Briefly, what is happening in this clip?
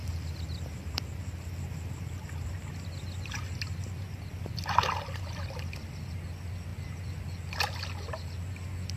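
Shallow muddy water splashing and sloshing as a wader steps through it and dips a woven bamboo fish trap.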